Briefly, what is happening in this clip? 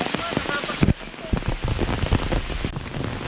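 Steady rain falling, a dense patter of many small drop hits.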